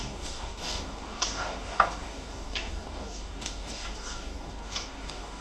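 Eating sounds: scattered soft clicks and smacks of chewing and of fingers working rice and chicken curry on plates, the loudest about one and a half seconds in.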